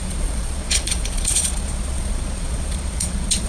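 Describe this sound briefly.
Small plastic LEGO pieces clicking as they are picked from the pile and pressed together: a few sharp clicks, single and in pairs.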